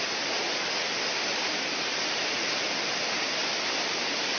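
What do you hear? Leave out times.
River whitewater rushing steadily through a standing wave and hole. It makes an even, unbroken hiss at a constant level.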